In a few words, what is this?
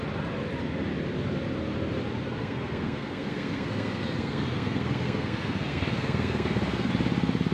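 vehicle engine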